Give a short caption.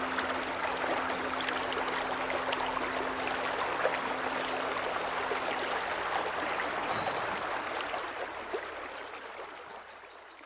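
A mountain stream running over rocks, a steady rush of water.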